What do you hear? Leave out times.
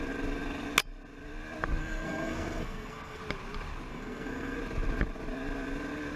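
KTM 300 XC two-stroke dirt bike engine running through the gears on a trail ride, its pitch rising and falling as the throttle is rolled on and off. Scattered knocks and clatter come from the bike going over rocks and bumps.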